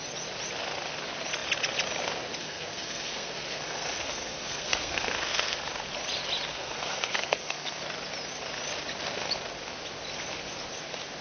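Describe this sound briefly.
Outdoor bush ambience.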